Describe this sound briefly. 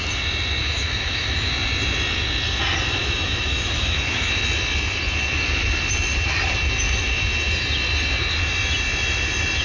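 Narrow-gauge steam locomotive working slowly in the distance, over a steady low rumble.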